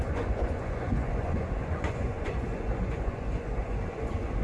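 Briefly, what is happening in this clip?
Model train running past on metal track.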